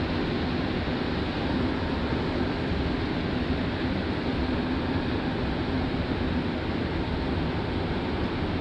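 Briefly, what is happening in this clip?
Montreal Metro rubber-tyred subway train running through a tunnel, heard from inside the car: a steady rumble and rush of running noise with a faint steady hum.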